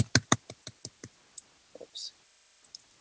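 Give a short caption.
Computer keyboard keys clicking while code is typed.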